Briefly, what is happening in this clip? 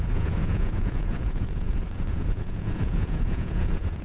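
Steady low rumble of road and engine noise inside a car cabin at freeway speed.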